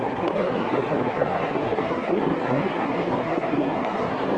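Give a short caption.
Underwater hydrophone recording of melting glacier ice in an Arctic fjord: a dense, steady crackling and fizzing as ice melts.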